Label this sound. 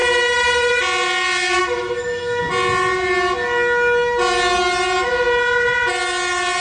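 siren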